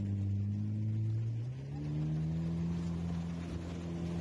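Jet ski engine revving up and accelerating: its pitch rises at the start, climbs again about two seconds in, then holds steady at speed.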